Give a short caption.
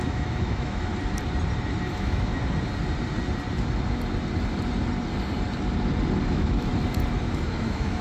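Northern diesel multiple unit approaching slowly from a distance, a steady low rumble with a faint engine hum.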